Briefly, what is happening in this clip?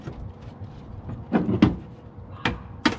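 Hammer blows struck on a tool set against a burned computer's steel case, freeing the power supply at its heat-melted latch.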